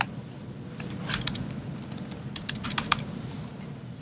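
Typing on a laptop keyboard: a couple of single keystrokes near the start, then two short runs of quick keystrokes around the middle, over a faint steady room hum.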